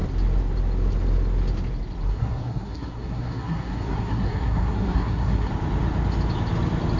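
Semi-truck cab interior while driving: the diesel engine and road noise run steadily, easing briefly about two seconds in and then building again.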